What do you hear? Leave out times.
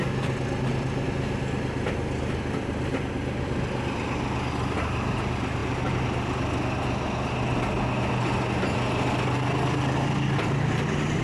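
Class 14 diesel-hydraulic locomotive D9520's engine working steadily as it hauls the train, heard from the coaches.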